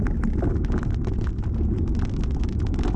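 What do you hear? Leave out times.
Mountain bike ridden over a rough trail: wind buffeting the camera microphone over a low rumble, with constant clattering clicks of the bike jolting over the ground.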